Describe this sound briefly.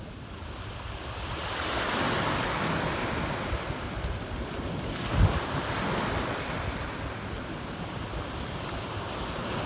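Small waves breaking and washing up over a shell-strewn beach.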